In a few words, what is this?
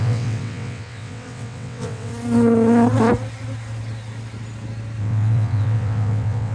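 honeybees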